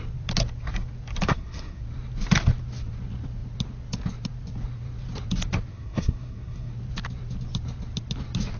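Scattered, irregular clicks of a computer mouse as edges are selected for a fillet, over a steady low hum.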